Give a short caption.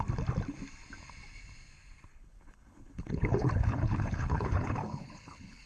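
A scuba diver breathing through a regulator underwater.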